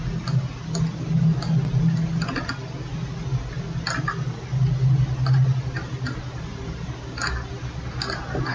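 A few faint, irregularly spaced computer mouse clicks over a low steady hum.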